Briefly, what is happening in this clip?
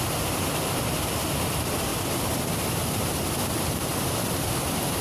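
Rushing creek water: a steady, unbroken rush with no rise or fall.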